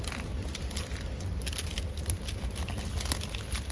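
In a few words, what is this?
wood fire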